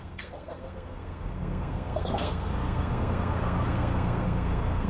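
Steel kitchen utensils clinking a few times, about half a second and two seconds in, over a steady low rumble that builds during the first couple of seconds.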